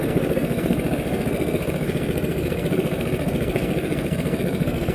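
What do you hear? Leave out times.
Go-kart engine heard from onboard, running with a steady high note under full throttle.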